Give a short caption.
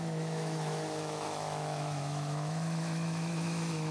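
Diesel pickup truck engine at full throttle under heavy load, pulling a weight-transfer sled.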